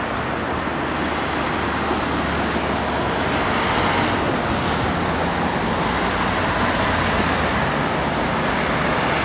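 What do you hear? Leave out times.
Road traffic.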